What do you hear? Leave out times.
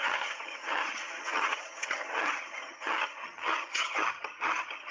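Crunching and chewing of a mouthful of shaved ice coated with matcha powder and milk cream.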